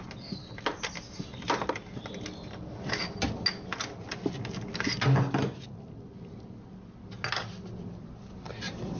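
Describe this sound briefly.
Ratchet and 36 mm socket clicking and clattering on the plastic oil filter housing cap of a 2004 Mini Cooper as the cap is undone, many sharp irregular metallic clicks.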